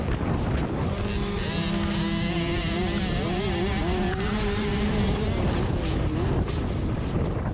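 Cobra Jr 50cc two-stroke motocross bike running at high revs, its pitch rising and falling, with other 50cc bikes racing close by.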